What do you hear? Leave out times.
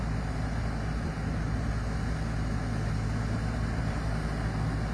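Rice combine harvester's engine running steadily under load while it cuts rice, growing gradually louder as the machine comes closer.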